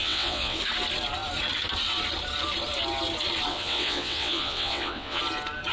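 Hand-milking a cow: jets of milk squirting into a steel bucket.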